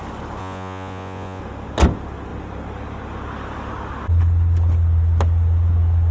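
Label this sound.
car engine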